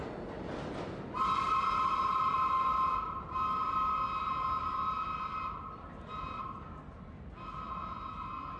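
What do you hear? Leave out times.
Budd R32 subway train running out of the station, its wheels clattering over the rail joints with a rushing noise that fades as it goes.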